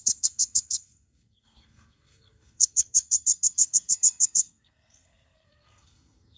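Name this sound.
nuthatch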